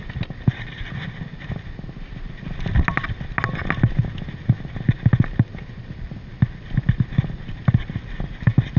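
Mountain bike rattling over a bumpy dirt trail: irregular sharp knocks and clatters from the bike and its handlebar-mounted camera over a low rumble of the tyres, with bursts of heavier knocking about three seconds in and again near the end.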